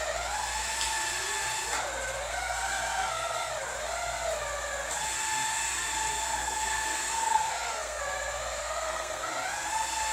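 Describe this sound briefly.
Small stick vacuum's motor whining steadily as it is pushed over a rug.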